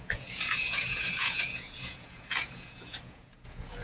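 Groceries being packed into a plastic shopping bag: crinkling rustles with a few sharp clicks.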